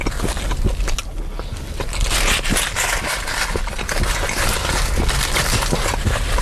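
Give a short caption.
Close-miked eating of a toasted grilled cheese sandwich: a bite.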